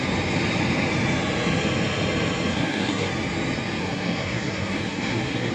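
Panasonic SD-84 radio-phonograph's amplifier putting out a loud, steady hiss through its speaker with the volume turned up. This is the white-noise fault that the owner suspects comes from two leaky transistors.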